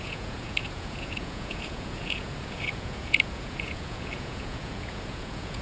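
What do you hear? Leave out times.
Grass carp crunching sweetcorn kernels and cat kibble, heard underwater.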